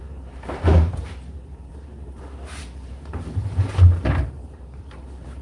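Indesit IDC8T3 condenser tumble dryer running with a steady low hum, its load of clothes thudding in the drum as it tumbles: one heavy thud about half a second in and a cluster of thuds around four seconds.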